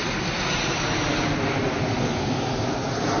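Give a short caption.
Jet airliner flying low overhead, its engines making a steady, loud jet noise.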